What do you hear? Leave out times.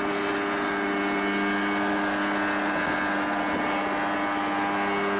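Engine and rotor of a homemade single-seat helicopter running at a steady, unchanging pitch as the machine lifts off and hovers a few feet off the ground.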